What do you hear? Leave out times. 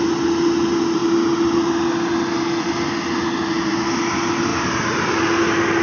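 Diesel engine of a LiuGong crawler excavator running steadily close by, with a strong steady hum over the engine noise.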